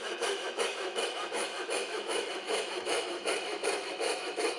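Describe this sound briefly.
Coping saw cutting a curve in a wooden board in rhythmic, even back-and-forth strokes, the fine blade's teeth cutting the wood under light pressure.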